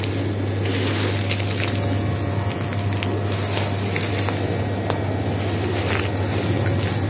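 Outdoor ambience among trees: a steady even hiss with a low steady hum underneath and faint scattered ticks and rustles, with no clear birdsong.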